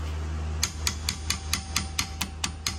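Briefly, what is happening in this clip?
A brake pad being tapped down into its caliper bracket: one knock.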